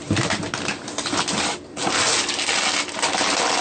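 Rustling and crinkling of food packaging being handled: a cardboard soup carton set down into a cardboard box, then a plastic bag of dried pinto beans picked up. It comes in two stretches with a short lull a little before halfway.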